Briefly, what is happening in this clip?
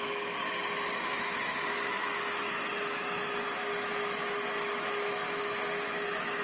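SuperFlow SF-600 flow bench running steadily, its motors drawing air through a CNC-ported Edelbrock cylinder head's intake port at 0.600-inch valve lift. It is a loud, even rush of air with a constant hum-like tone through it. The port is flowing about 306 CFM.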